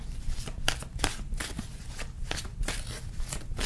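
A deck of tarot cards being shuffled by hand: an irregular run of quick, crisp card flicks and snaps, several a second.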